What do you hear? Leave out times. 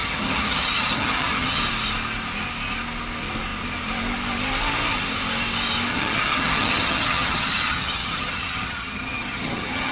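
Can-Am Renegade 800 ATV's V-twin engine running under way on a dirt trail, the revs rising and falling over and over with the throttle, over wind and chassis noise.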